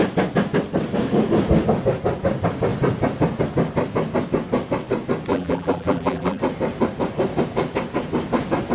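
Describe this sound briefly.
LMS Stanier Black 5 4-6-0 steam locomotive working hard, its exhaust beating in a fast, even rhythm as its train of coaches passes.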